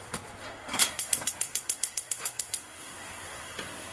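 Gas stove igniter clicking rapidly and evenly, about seven clicks a second for nearly two seconds. The burner then catches and settles into a steady hiss.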